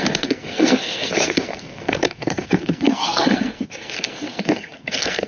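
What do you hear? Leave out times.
Rustling, crinkling and many small clicks of people handling cloth and gear close by, with low, indistinct voices now and then.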